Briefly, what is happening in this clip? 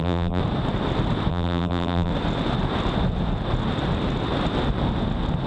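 Heavy wind rush on the microphone of a Honda CBR250R ridden at speed, with its single-cylinder engine running steadily underneath. A thin, steady high whine sits above the noise.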